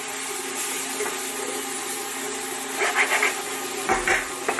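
A spoon stirring and scraping vegetables in a frying pan, with two short runs of scrapes and knocks about three and four seconds in, over a steady low hum.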